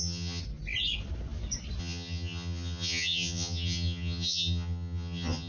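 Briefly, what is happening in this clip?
A flock of lovebirds chirping.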